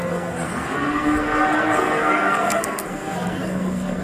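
Several cattle mooing, with long calls overlapping one another.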